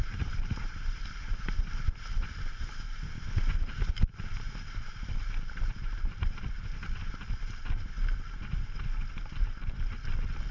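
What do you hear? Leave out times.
Riding noise of a mountain bike on a rough, leaf-covered trail: a steady low rumble and wind buffeting the camera microphone, with the bike rattling over the ground.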